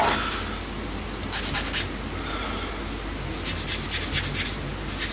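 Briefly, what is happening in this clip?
Small hand tools handled on a cutting mat.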